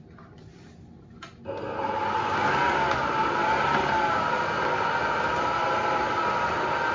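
Electric stand mixer with a dough hook kneading bread dough: a few light clicks, then the motor starts a bit under one and a half seconds in and runs steadily with a wavering whine.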